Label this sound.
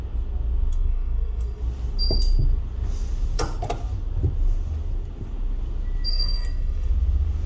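metal clinking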